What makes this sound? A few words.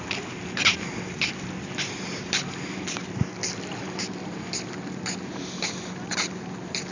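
footsteps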